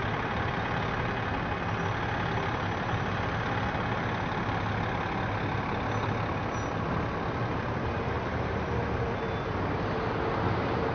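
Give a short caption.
Steady city street traffic: heavy vehicles such as trucks and buses running their engines in a continuous low rumble.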